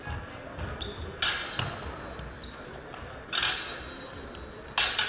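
Steel longsword blades clashing in a fencing bout: four sharp metallic strikes, two in quick succession about one and a half seconds in, another past the middle and one near the end, each leaving a short high ring.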